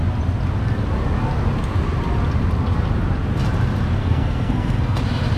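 Steady low rumble of street traffic, with a couple of faint clicks.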